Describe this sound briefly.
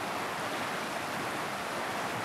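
A wide river rushing over shallow rapids: a steady, even roar of moving water that doesn't change.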